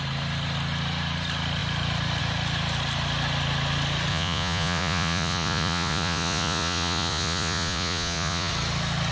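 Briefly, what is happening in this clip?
Small engine of a walk-behind power tiller running steadily under load while its rotary tines churn through dry soil. It makes a constant drone with a broad gritty hiss, swelling a little louder at times.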